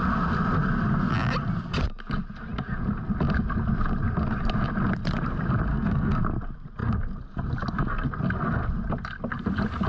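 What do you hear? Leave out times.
Water splashing and rushing against a plastic sit-on-top kayak's hull as it is pushed off into small surf, with repeated paddle strokes in the water.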